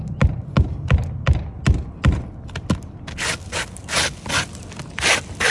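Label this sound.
hammer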